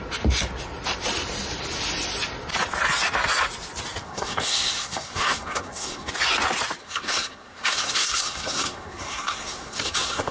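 Paper being handled: sheets rustling, sliding and being pressed down by hand while craft glue is run along their edges, with scattered light taps and scrapes and one sharper knock about half a second in.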